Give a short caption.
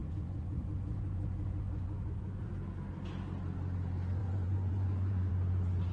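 Dodge Challenger Hellcat's supercharged 6.2-litre Hemi V8 idling loud through an aftermarket exhaust.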